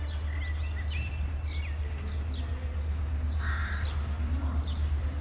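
Low steady rumble of a CFR Class 65 GM-engined diesel-electric locomotive approaching slowly, with birds chirping and calling over it.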